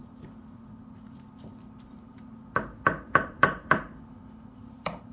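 Wooden spoon knocked against the rim of a metal cooking pot: five quick sharp knocks, about three a second, then a single knock a second later, after faint clicks of the spoon stirring through the meat.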